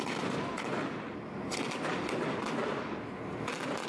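Fireworks going off: sharp bangs and cracks, some in quick pairs, about every second, over a steady crackling hiss.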